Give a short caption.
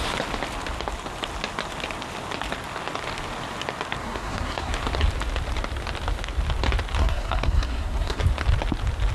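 Hail and rain hitting the tarp overhead as a dense run of sharp ticks over a steady hiss.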